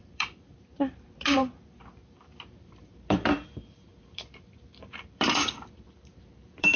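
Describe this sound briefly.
A metal spoon tapping and scraping in a small glass jar as a toddler scoops out jelly: scattered clicks.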